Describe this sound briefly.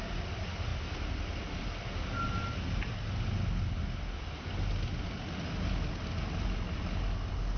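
City street ambience dominated by a loud, uneven low rumble, with general urban and traffic noise behind it.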